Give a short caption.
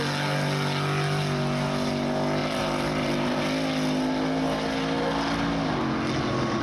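Small-block V8 mud truck running hard through a mud pit. The engine holds high revs and steps in pitch several times, over the hiss of mud and water spraying.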